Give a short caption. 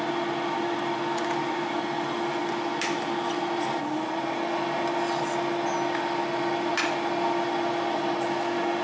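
A metal spoon stirring and clinking against a glass mug over a steady appliance hum.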